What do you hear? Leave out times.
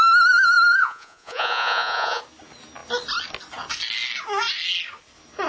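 A woman's voice shrieking and squawking in imitation of a crazed bird.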